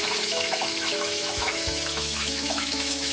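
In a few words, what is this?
deep frying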